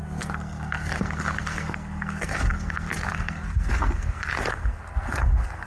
Sound effects > Human sounds and actions
Footsteps on Gravel
Footsteps on a gravelled road. Recorded on November 11th 2025 with a Google Pixel phone.
walking, cars, step, footsteps, road, walk, steps, gravel